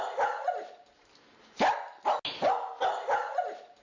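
A dog barking and yipping repeatedly in quick succession, loudest about two seconds in.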